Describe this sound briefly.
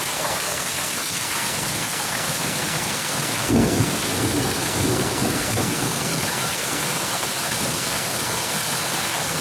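Heavy rain mixed with hail falling steadily.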